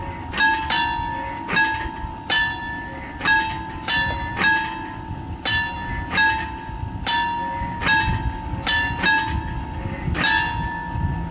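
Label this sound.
crossing bell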